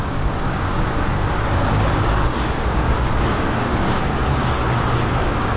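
A dark Audi estate car pulling away from the kerb and driving off: steady engine and exhaust rumble with tyre noise on the road.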